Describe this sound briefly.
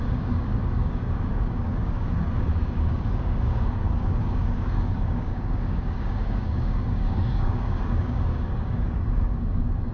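Road traffic noise on a city street: a steady low rumble of engines and tyres.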